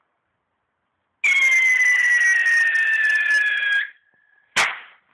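A whistling firework going off with a loud, shrill whistle that falls slightly in pitch over about two and a half seconds, then one sharp bang followed by two smaller cracks.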